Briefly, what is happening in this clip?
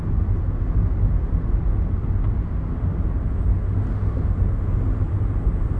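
A car driving along: a steady low rumble of engine and tyre road noise.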